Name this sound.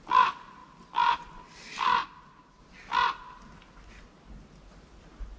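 crow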